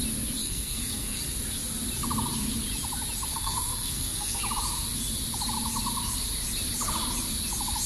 Beitou, Taipei - In the temple square
Environmental sounds, In the temple square, Sony PCM D50 + Soundman OKM II
台北市 (Taipei City), 中華民國, 22 June 2012, 07:05